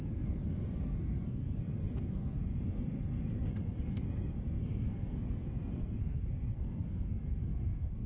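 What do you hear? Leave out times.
Steady low rumble of an airliner's engines and airflow heard inside the passenger cabin during descent, even and unchanging.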